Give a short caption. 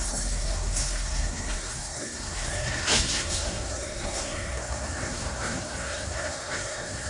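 Corded electric hair clippers running with a steady buzz as they trim a beard along the jaw and neck.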